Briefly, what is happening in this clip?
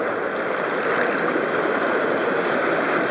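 Fast-flowing water in a wild-water slide channel, rushing and splashing right at a camera held at the water surface: a steady, loud churning.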